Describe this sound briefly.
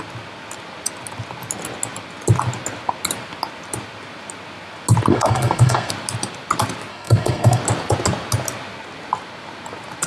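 Typing on a computer keyboard: quick runs of key clicks in several bursts, with short pauses between them.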